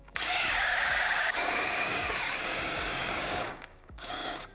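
Ryobi RAD1801M cordless angle drill boring a 25 mm high-speed-steel bit into a pine beam. It runs under load for about three seconds, its motor whine dipping and recovering as the bit bites. After a brief stop there is a short second burst.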